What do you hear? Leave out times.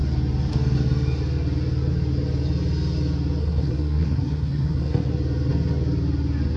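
Steady low hum of an engine running, with a few faint, short high chirps that sweep downward.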